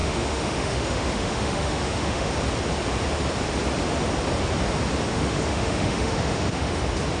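Steady wash of ocean surf breaking on the beach, with wind rumbling on the microphone.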